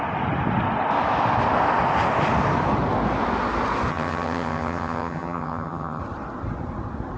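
A car passing by on the road: its rushing sound swells to a peak about one and a half seconds in, then slowly fades away.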